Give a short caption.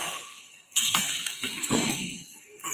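Badminton hall sounds.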